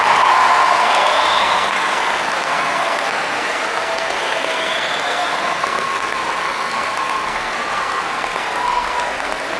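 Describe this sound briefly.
Audience applause in a concert hall with scattered cheering.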